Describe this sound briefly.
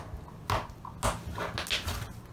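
Red slime full of trapped air bubbles being pressed and squeezed by hand, giving a string of irregular sharp clicks and pops, about a dozen in all.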